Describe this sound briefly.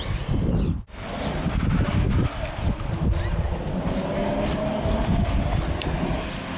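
Wind buffeting the microphone in an uneven low rumble, with a few sharp clicks scattered through it.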